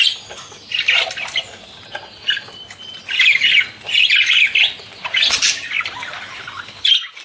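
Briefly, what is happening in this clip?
A flock of budgerigars chattering: a near-continuous stream of quick, high, warbling calls.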